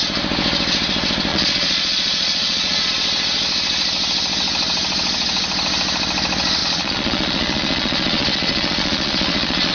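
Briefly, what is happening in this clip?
Belt-driven table circular saw running steadily while ripping coconut wood into rafter stock.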